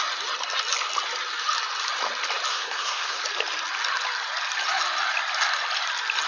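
Shallow river water running and trickling steadily over a riffle, fading out near the end.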